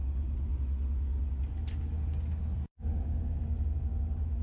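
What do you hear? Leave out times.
Boat engine running steadily, a loud low drone heard from inside the cabin.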